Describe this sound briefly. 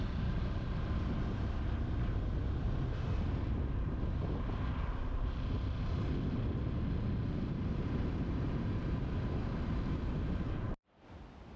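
Loud, steady rush of a swollen, fast-flowing flooded river, heavy with wind buffeting the microphone.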